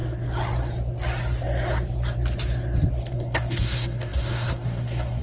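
Cardstock and patterned paper being handled and shifted on a craft mat: faint rustles and light scrapes with a few small taps, and a brief brighter rustle about four seconds in.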